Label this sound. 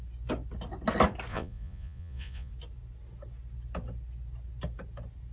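vice grip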